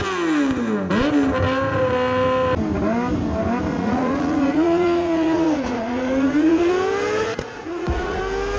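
Sport motorcycle engine revving hard and accelerating through the gears. The pitch climbs, then drops suddenly at each upshift, twice. Near the end it settles into a steadier, slowly rising note with wind rumble underneath.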